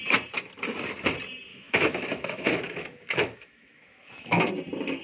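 Knocks and clatter of a tray of fries being put into a freezer: a run of short sharp knocks, a lull about two thirds through, then a last cluster near the end.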